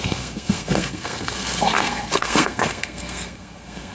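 Camera handling noise: irregular rustles and soft knocks as the handheld camera is moved about, dying down after about three and a half seconds.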